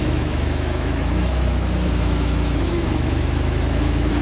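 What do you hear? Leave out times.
Engine of a small amphibious off-road vehicle running steadily under way through shallow pond water, with water churning around the hull.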